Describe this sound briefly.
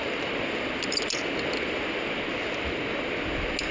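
Steady rushing of wind on a helmet camera's microphone, with two sharp clicks.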